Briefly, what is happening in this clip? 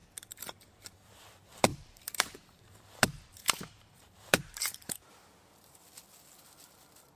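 Hatchet biting into wood.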